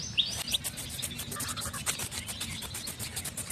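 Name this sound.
bird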